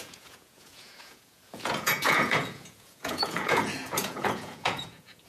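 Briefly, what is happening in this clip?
Plastic hood and body panels of a snowmobile being handled and pressed into place: a string of irregular knocks and rattling thuds, in two clusters with a quieter stretch of small clicks between.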